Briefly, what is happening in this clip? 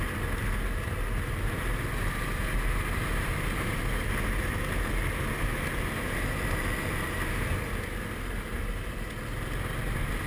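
Suzuki Burgman 400 scooter's single-cylinder engine running as it rolls slowly along.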